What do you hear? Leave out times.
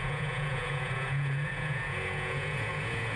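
Dirt modified race car's V8 engine running loud and continuous, heard from inside the cockpit, with its pitch wavering a little as it drives around the oval.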